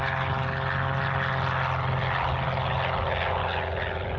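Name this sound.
propeller airplane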